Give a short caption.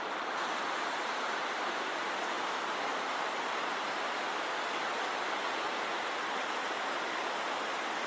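Steady rush of the St. Francis River in flood, pouring over rapids.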